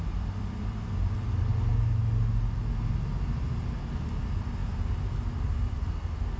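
Steady low rumble of background noise, with a deeper hum swelling between about a half and two and a half seconds in.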